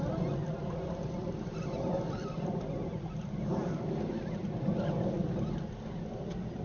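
Steady rushing of wind on the microphone and water moving around the hull of a small fishing boat at sea.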